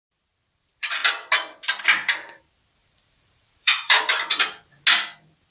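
Socket ratchet clicking in two quick spells while tightening the nuts on a catalytic converter's bottom exhaust flange, followed by a single sharp metallic knock about four and a half seconds in.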